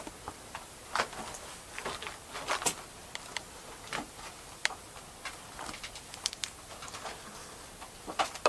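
Footsteps crunching over loose rock and debris underfoot, as irregular clicks and scrapes with a denser flurry of crunching near the end.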